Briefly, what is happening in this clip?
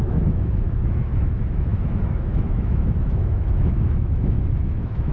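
Wind rushing over an action camera's microphone while riding a bicycle, a steady low rumble with faint rattles and clicks on top.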